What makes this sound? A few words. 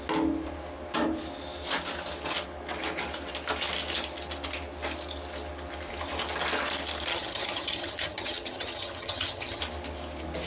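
pouring water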